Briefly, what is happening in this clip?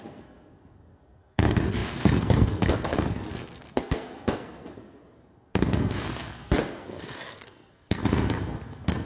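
500-gram consumer firework cakes firing volleys of shells that burst into crackling stars.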